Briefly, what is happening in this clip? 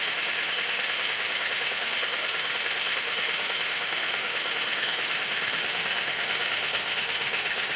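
Stuart triple expansion model steam engine running fast and steadily, a rapid even clatter of its moving parts with a hiss of exhaust. It is a newly built engine being run in.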